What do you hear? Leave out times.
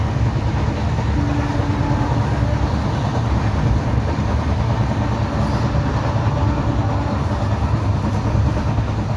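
LHB passenger coach running at speed, heard from on board: a steady, loud rumble of wheels on rail with clickety-clack.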